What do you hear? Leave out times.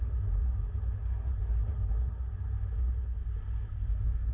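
Wind buffeting a GoPro camera's microphone: a low rumble that keeps swelling and dipping.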